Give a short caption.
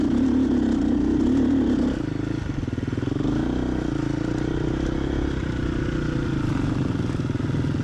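GasGas enduro motorcycle engine running steadily while riding a dirt trail, recorded close to the bike.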